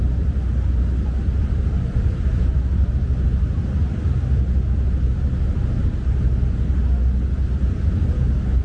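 Passenger boat's engine running with a steady low rumble, with a faint hiss of water or wind over it.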